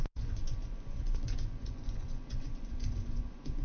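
Typing on a computer keyboard: a run of irregular key clicks as a command is entered, with a brief dropout to silence about a third of a second in.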